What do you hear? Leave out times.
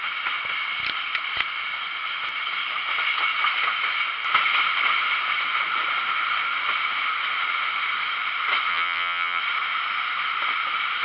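A passenger train running along the track, heard from beside the coach: a steady rushing, rolling noise with occasional short clicks.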